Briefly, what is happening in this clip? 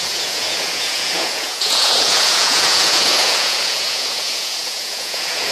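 Small North Sea waves breaking and washing up a sandy beach.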